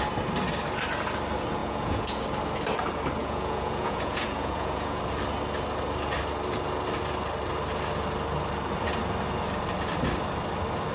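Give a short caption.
Claw machine being played: a steady arcade hum with several sharp clicks and knocks.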